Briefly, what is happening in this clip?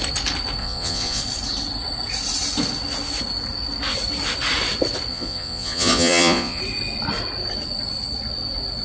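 Insects, such as crickets, chirping in a steady high-pitched drone.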